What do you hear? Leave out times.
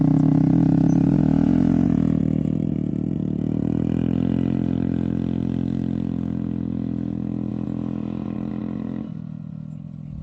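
TVS Ntorq 125 scooter's single-cylinder engine, breathing through a modified aftermarket silencer, pulling away under throttle.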